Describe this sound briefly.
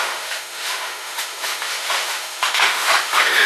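Soft rustling and scuffing of a long fabric panel being shifted and smoothed by hand on a hardwood floor, with small scattered ticks and taps.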